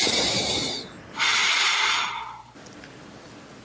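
A person breathing out audibly into a microphone: a fading breathy hiss at the start, then one longer exhale about one and a half seconds in.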